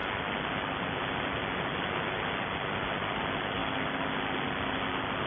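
Steady static hiss from a shortwave receiver tuned to a voice channel while no voice is being sent. A faint low steady tone joins the hiss about three and a half seconds in.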